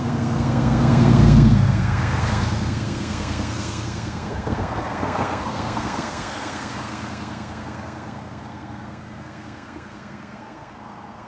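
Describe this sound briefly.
Road traffic: vehicles passing one after another, each swelling up and fading away.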